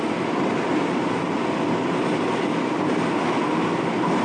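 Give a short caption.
Running noise heard inside a Fukuoka City Subway 1000N series train car as it travels between stations.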